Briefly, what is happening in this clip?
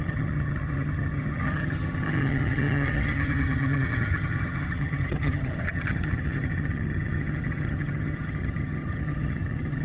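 1995 Arctic Cat ZR 700's two-stroke twin idling steadily under the rider.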